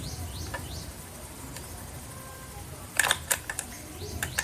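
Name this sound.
hand tool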